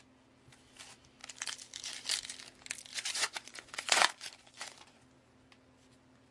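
Foil trading-card pack wrapper crinkling and tearing as it is ripped open by hand, in a run of quick crackles with the loudest rip about three and a half seconds in.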